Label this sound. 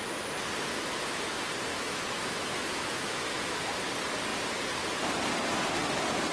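waterfall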